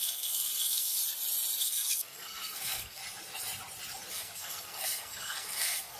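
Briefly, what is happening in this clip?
Belt grinder's abrasive belt grinding the flat of a forged steel blade: a loud, steady rasping hiss.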